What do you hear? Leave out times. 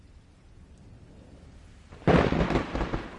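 A close thunderclap.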